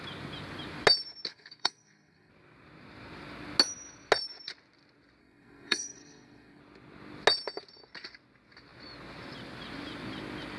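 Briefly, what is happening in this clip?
Sledgehammer blows on a large stone block being split by hand.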